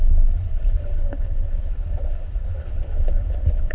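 Muffled underwater sound from a camera in a waterproof housing: a low, uneven rumble of moving water with a faint steady hum and scattered small clicks, one sharper click near the end.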